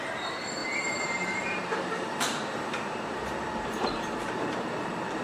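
Stockholm commuter train at a station platform: a steady noise of the train, with faint high squealing tones about half a second in and a single sharp click about two seconds in.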